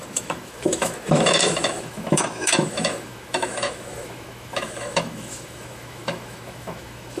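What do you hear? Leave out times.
Scattered, irregular light clicks and short rustles as a wooden tapestry needle is worked over and under the warp threads of a wooden frame loom and yarn is drawn through.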